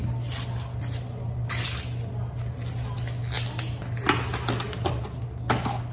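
Husks being torn and stripped off an ear of fresh corn, a series of short rustling rips. Near the end, plastic cling wrap crinkles as it is pulled out and laid flat.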